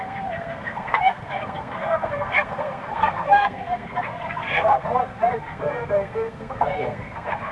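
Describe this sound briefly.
A man telling a joke aloud, his voice bending in pitch and drawing out one long vowel early on, on a lap-held cassette recording with a low, steady rumble from the bus underneath.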